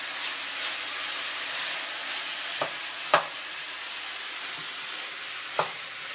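Diced tofu, carrots, celery and onion sizzling in oil in a stainless steel sauté pan while a wooden spoon stirs them, with four sharp knocks of the spoon against the pan, the loudest about three seconds in.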